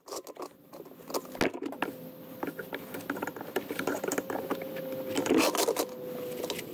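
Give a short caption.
Hands scraping, tearing and pulling cardboard and crumbly debris out of the inside of a small homemade furnace, with irregular crunching, scratching and scattered sharp knocks.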